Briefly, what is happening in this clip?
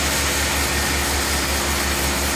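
Large sawmill bandsaw running steadily as it rips through a big hardwood slab, with a constant machine hum.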